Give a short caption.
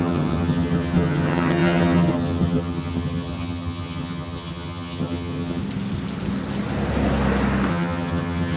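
Heavy rain falling steadily.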